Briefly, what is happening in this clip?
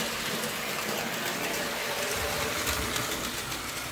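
Märklin model steam locomotive with two freight wagons running on the layout's track: the small electric motor whirring and the wheels rattling on the rails.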